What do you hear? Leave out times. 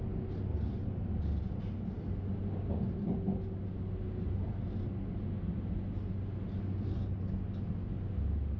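Diesel railcar running, heard from inside the car: a steady low engine hum with rolling rail noise.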